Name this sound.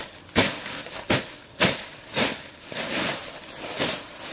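dry leaves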